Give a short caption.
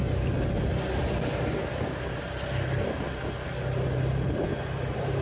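Steady low rumble of a motor vehicle engine running, with road and wind noise over it.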